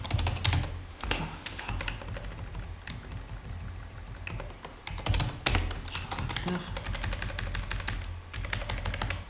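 Typing on a computer keyboard: irregular runs of key clicks, with one louder keystroke about five and a half seconds in, over a low steady hum.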